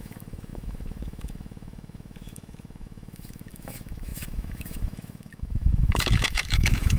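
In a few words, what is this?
water splashing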